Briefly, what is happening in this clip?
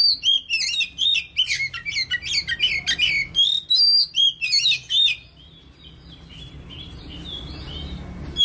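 Oriental magpie-robin (kacer) singing loud, rapid runs of varied high whistles and chattering notes, in four long phrases separated by short pauses.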